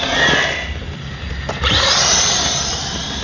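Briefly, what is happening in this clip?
Electric motors of 1/10-scale RC cars whining in repeated bursts, rising and falling as the cars accelerate and back off on asphalt.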